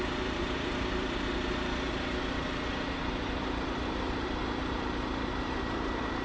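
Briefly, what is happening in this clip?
A steady mechanical drone of running machinery.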